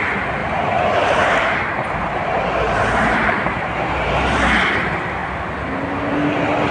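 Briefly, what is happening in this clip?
Road traffic noise as SUVs and other vehicles drive past.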